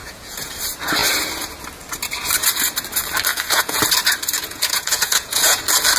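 Tape-wrapped foam toy airplane fuselage being picked up and turned in the hands: packaging tape and foam crinkling and creaking. A soft rustle about half a second in, then a quick run of small crackles and clicks from about one and a half seconds in.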